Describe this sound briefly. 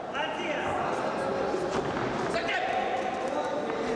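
Kickboxing gloves landing punches in an exchange, a run of dull thuds and slaps, under continuous shouting from coaches and spectators.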